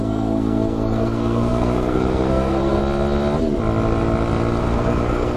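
A road-legal pit bike's engine running under way. Its pitch climbs steadily as the bike accelerates, breaks briefly about three seconds in, then holds steadier.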